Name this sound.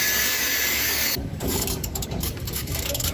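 angle grinder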